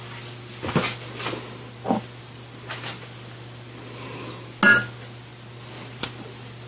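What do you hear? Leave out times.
Small glass prep bowls clinking and knocking as they are handled and set down.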